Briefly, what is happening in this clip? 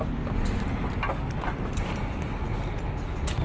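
Steady background hiss, broken by a few scattered sharp clicks and taps.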